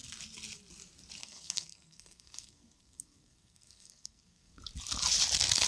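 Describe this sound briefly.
Close-miked chewing and wet mouth clicks of eating soy-sauce marinated crab and rice.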